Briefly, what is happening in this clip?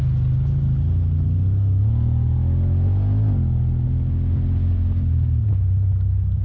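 Honda Talon 1000R side-by-side's parallel-twin engine running steadily under load.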